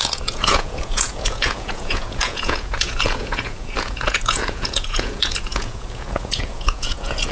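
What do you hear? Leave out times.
Close-miked eating of braised whole shrimp: crunching through the shells and chewing, with many sharp crunches throughout.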